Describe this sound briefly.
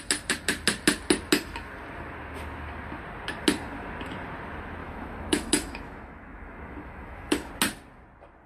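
Hammer blows driving a steel chisel against the hub nut and bearing of a rusty drum-brake hub, metal ringing on metal.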